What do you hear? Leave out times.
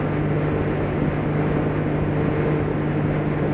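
Steady hiss and low hum of an old live recording, with faint pitched tones drifting in and out.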